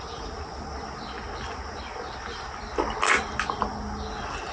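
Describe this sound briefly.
Mouth sounds of eating durian flesh straight from the husk. It is mostly quiet.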